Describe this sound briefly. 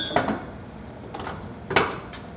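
Scattered metallic clinks and jangles as a backpack and its metal carabiner and buckles are handled.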